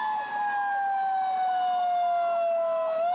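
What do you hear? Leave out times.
Fire engine's Federal Q mechanical siren wailing.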